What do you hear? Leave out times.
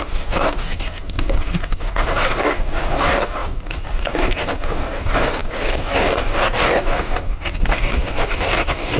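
Chunks of ice, dyed purple and dusted with matcha and milk powder, being bitten and chewed close to the microphone.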